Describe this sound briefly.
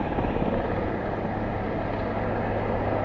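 Sikorsky CH-124 Sea King helicopter hovering, its five-blade main rotor beating steadily over the running of its twin turboshaft engines, with a steady low hum underneath.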